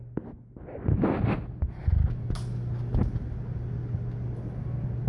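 A few sharp knocks and thumps, the heaviest a low thump about two seconds in and a quick pair of clicks near the end, over a steady low hum.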